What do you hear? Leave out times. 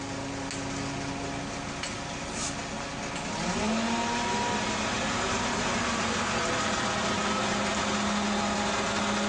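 Volvo B6LE single-decker diesel bus pulling away and driving past.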